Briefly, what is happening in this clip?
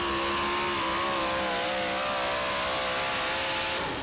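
Modified 4x4 pulling truck's engine at full throttle dragging a weight-transfer sled.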